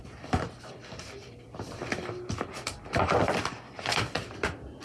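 Paper and a school binder being handled: irregular rustling with a few sharp knocks, loudest a bit past the middle.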